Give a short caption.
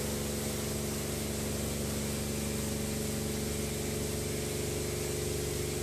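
Tammermatic T700 Lux touchless rollover car wash at work: the high-pressure pump and spray jets run with a steady hum and hiss.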